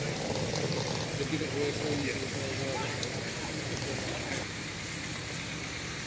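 Indistinct voices over a steady low rumble of city street noise; the rumble and voices drop back about four and a half seconds in.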